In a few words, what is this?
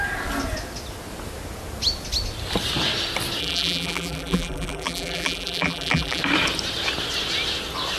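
rooster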